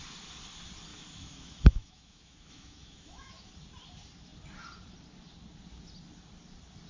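A hiss fading away, then a single sharp, loud thump a little over one and a half seconds in; after it, quiet outdoor background with faint bird chirps.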